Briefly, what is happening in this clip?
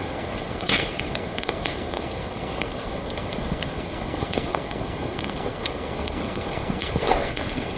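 Wooden bow drill parts (the bow, the spindle and the hearth board) knocking together as they are handled and set up, about seven short, sharp knocks spread unevenly through the span.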